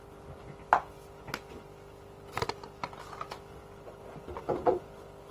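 Fish-food containers being put back and handled, giving a series of irregular sharp knocks and clicks, the loudest near the end. A faint steady hum runs underneath.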